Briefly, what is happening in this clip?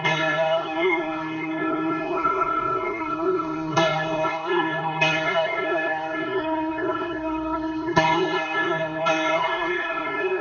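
A large cathedral bell swinging full circle (Spanish volteo).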